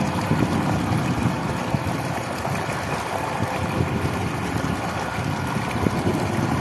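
Water gushing out of a large pipe outlet into a full irrigation channel, a steady low rushing and splashing with no break.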